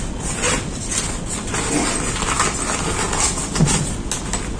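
Rustling and light clicks from a small fabric cosmetic pouch being turned over and handled, in short irregular strokes.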